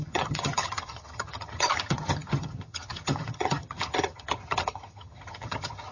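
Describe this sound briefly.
Irregular small clicks, taps and rustles of hands working the wiring at an electric water heater's junction box: electrical tape, wire connectors and the thin metal cover plate being handled.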